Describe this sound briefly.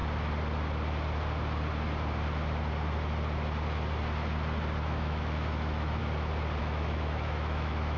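Small aircraft in flight: a steady low engine drone with an even rush of air noise over it.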